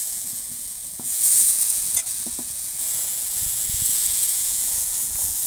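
Thin rice-and-palm-fruit batter sizzling on a hot, lightly oiled iron tawa over a wood fire, a steady hiss that swells about half a second in.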